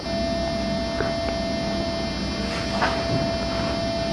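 Steady electrical hum with a thin, even whine held on one note, setting in just after the start; one faint tick about a second in.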